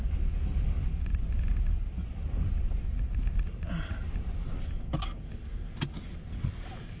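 Car heard from inside the cabin while driving slowly: a steady low rumble of engine and road noise that grows quieter near the end, with a couple of light clicks.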